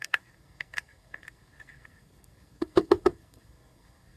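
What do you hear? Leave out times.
Cured resin being peeled and picked out of a small silicone mixing cup by hand: scattered light clicks and crackles.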